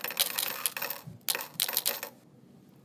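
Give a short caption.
Small hard candies poured through a paper funnel, clattering into a glass bottle in a dense rattle in two pours, over a low hum.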